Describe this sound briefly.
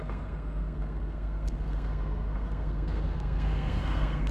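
Tennis ball being bounced and struck with rackets on an indoor clay court.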